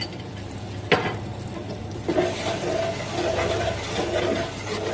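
Garlic-ginger spice paste sizzling as it fries in hot oil in a karahi, stirred and scraped around the pan with a spatula. A sharp knock comes about a second in, and from about two seconds in the sizzle and stirring grow louder.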